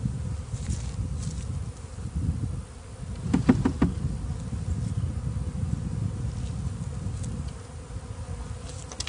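Swarm of honey bees buzzing steadily, with a short burst of knocks about three and a half seconds in.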